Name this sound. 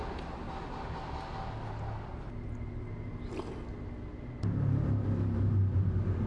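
traffic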